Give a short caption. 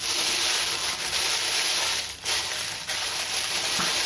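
Thin clear plastic bag crinkling and rustling in uneven crackles as a pair of binoculars is handled and unwrapped from it.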